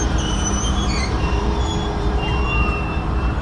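Freight train in a rail yard: a steady low rumble, the drone of diesel locomotives, and thin high-pitched wheel squeals that come and go.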